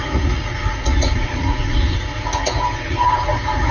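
Computer mouse clicking, a few faint clicks in pairs about a second in and again around two and a half seconds in.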